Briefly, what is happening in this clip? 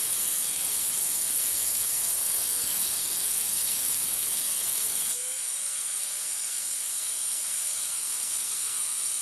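Handheld electric power tool grinding into masonry, a loud steady hissing grind.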